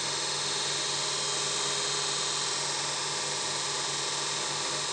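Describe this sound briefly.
A 2x42 belt grinder running steadily, its motor humming, while steel is ground against the abrasive belt.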